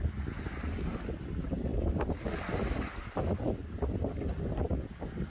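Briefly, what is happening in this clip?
Wind buffeting a phone microphone in heavy, uneven gusts, over small waves lapping at the shoreline.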